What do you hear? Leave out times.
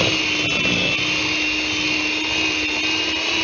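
Electric hand mixer running steadily with a high-pitched whine, its beaters churning a crumbly flour-and-shortening cookie dough, with rattling at times.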